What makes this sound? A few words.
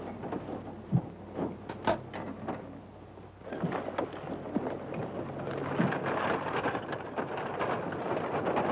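footsteps, crowd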